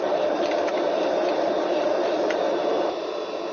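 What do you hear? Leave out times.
Gas torch flame burning steadily against a piece of steel.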